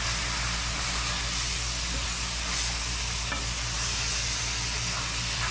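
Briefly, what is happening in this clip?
Curried duck frying in a pot, cooked down nearly dry and sticking to the bottom, giving a steady sizzle with a low hum underneath.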